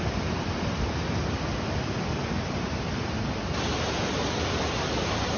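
Silty glacial meltwater stream rushing over rocks and boulders, a steady loud rush of water that turns hissier about three and a half seconds in.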